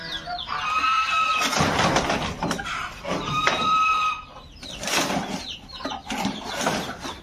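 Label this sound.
poultry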